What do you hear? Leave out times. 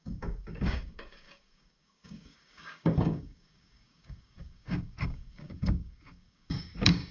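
Hammer blows on wooden window trim, in quick runs of sharp knocks, as the trim is knocked and pried loose from the shed wall.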